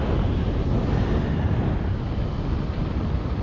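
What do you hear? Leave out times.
Wind buffeting the microphone of a paraglider pilot's camera in flight: a steady, low rushing noise.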